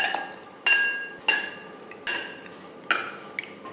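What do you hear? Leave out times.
A metal ladle clinking against the rim of a glass tumbler while ladling thick kheer into it.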